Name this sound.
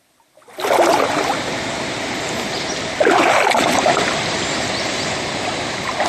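canoe paddle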